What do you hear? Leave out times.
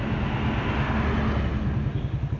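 Motorcycle engine running under way, with fast, even pulsing and road noise.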